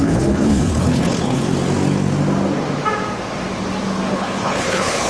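A car's engine running close by, with a short horn toot about three seconds in.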